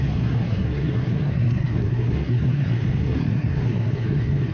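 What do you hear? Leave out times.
Steady cabin noise inside a jet airliner descending to land: a constant low rumble of the engines and airflow past the fuselage, with an even hiss above it.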